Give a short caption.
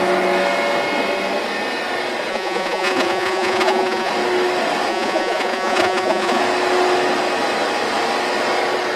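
Rosa RTSC 1000 surface grinder running: a steady mechanical whirr from its motors and wheel spindle, with a steady humming tone underneath.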